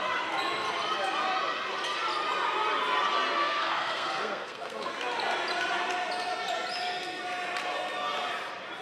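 Gymnasium crowd and player chatter during a basketball game, many overlapping voices echoing in a large hall. A basketball bounces on the hardwood floor now and then.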